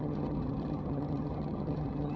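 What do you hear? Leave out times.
Steady drone of an airliner's engines and airflow heard inside the passenger cabin, an even noise with a constant hum and no changes.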